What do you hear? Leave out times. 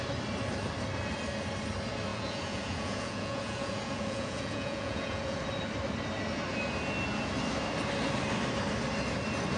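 Double-stack intermodal freight train's well cars rolling past at close range: a steady rumble of steel wheels on rail, with a thin squeal from the wheels running over it.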